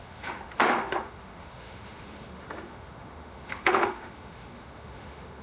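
Two loud knocks about three seconds apart, with a few fainter ones near them, as the headless red plastic body of a Henry vacuum cleaner is kicked about on grass.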